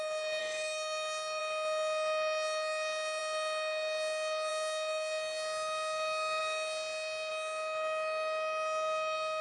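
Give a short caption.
Outdoor tornado warning siren sounding one long, steady wail.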